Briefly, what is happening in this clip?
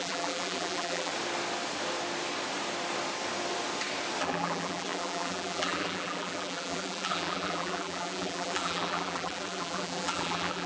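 C86Y fully hydraulic die forging hammer striking a red-hot workpiece.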